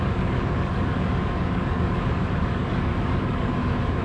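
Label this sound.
engine room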